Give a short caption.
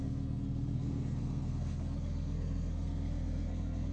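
Lamborghini Huracán STO's 5.2-litre V10 idling steadily and loudly through its exhaust.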